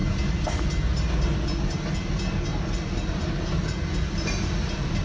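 Freight train of covered hopper cars rolling across a road crossing: a steady low rumble of wheels on the rails, with one sharp click about half a second in. Heard from inside a stopped car.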